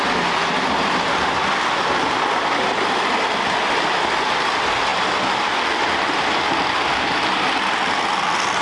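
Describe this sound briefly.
Lionel O gauge model trains running on three-rail track: a steady rolling noise of metal wheels on the rails.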